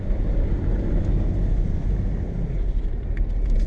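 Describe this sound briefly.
Vehicle driving fast over a rough dirt track, heard from inside the cab: a steady low rumble of engine and tyres.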